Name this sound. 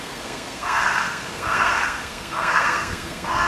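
crow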